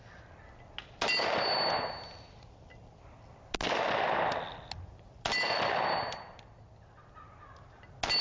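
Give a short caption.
Zastava M57 Tokarev pistol firing 7.62x25mm rounds.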